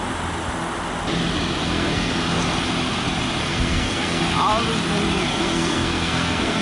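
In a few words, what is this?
goose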